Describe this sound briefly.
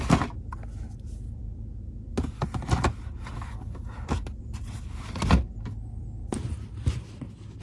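Items being handled and shifted around inside a car: rustling with scattered thunks and knocks, a few of them sharper and louder, over a steady low rumble.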